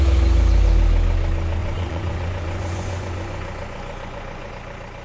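Deep, pulsing engine rumble like a heavy truck idling, starting loud and fading away steadily over several seconds, with a steady low tone under it that stops about two-thirds of the way through.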